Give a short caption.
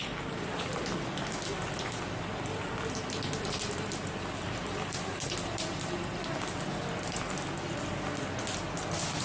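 Water spraying from the fan jets of a water-fed pole brush onto shop window glass, hissing steadily and pattering, with many small drip and splash ticks. A steady low hum runs underneath.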